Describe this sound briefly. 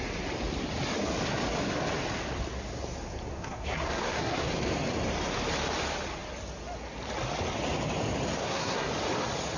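Sea waves washing in and drawing back.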